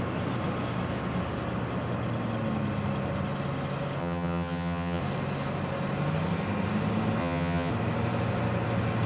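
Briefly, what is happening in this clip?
Komatsu PC2000 mining excavator and haul truck diesel engines running with a steady drone whose pitch dips and rises as the engines take load.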